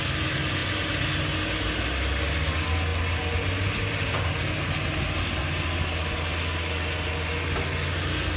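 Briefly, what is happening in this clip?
Doosan DX225LCA crawler excavator's diesel engine running steadily under load as it digs and spreads soil with its bucket, with a few sharp clanks along the way.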